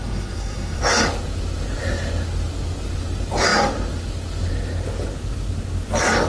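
A man breathing out hard through the mouth three times, about two and a half seconds apart, in time with dumbbell curl repetitions.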